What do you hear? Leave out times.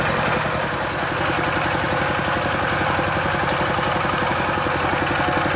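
Single-cylinder diesel engine of a Kubota two-wheel walking tractor running steadily as the tractor is driven along.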